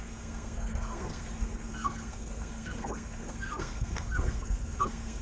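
Hunting dog whining and whimpering in many short, high cries that slide in pitch.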